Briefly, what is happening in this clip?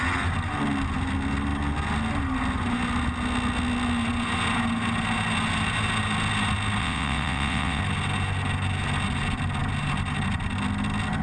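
Motorcycle engine running at road speed, its pitch rising and falling as the throttle opens and closes, under a constant rush of wind noise.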